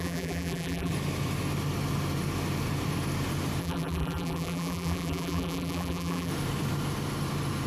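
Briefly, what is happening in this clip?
Railway ballast cleaning machine at work, screening and washing the fouled track ballast: a loud, steady machine din over a constant low hum.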